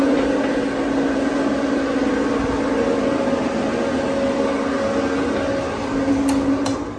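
Bathroom exhaust fan running with a steady hum and whoosh, fading out near the end.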